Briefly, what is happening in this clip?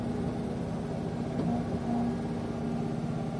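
Small tourist train running along the track, with a low engine rumble and wheels clicking over the rails.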